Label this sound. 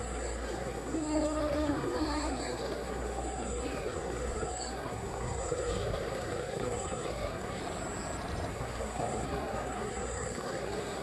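crossing signal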